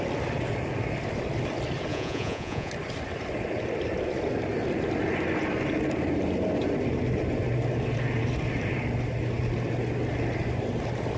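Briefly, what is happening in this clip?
Wind buffeting the microphone over choppy open water, with waves lapping and a low steady hum underneath.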